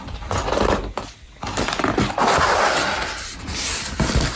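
Cardboard mailer box being opened by hand: a few faint scrapes and rustles of the cardboard lid and flaps.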